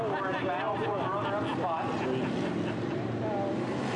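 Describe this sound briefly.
Several dirt-track stock car engines running on the oval as a steady loud drone, with voices mixed in over it.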